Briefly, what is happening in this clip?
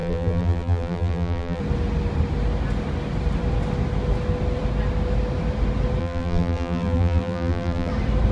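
Dennis Enviro 400 double-decker bus running steadily, heard from inside the lower deck: a low engine and road rumble with a steady whine held at one pitch.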